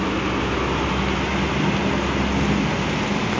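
A bus's diesel engine running with a low, steady rumble as the bus drives past close by, over the even hiss of very heavy rain on the road.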